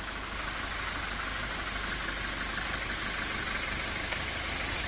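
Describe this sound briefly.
Steady rushing of stream water over rock.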